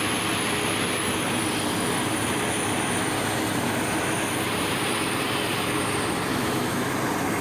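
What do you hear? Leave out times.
New Holland self-propelled forage harvester running under load as it chops standing maize for silage and blows it out of the spout.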